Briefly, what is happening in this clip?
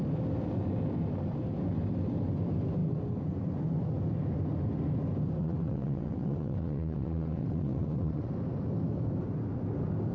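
Automatic car wash machinery running, heard from inside the car's cabin.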